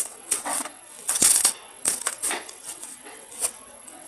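Scissors cutting open a taped cardboard package: a series of short, sharp snips with paper rustling between them, the loudest a sharp snap about one and a half seconds in.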